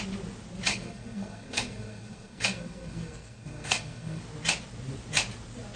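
Hair-cutting scissors snipping through a lock of bangs: seven short, sharp snips, a little under a second apart.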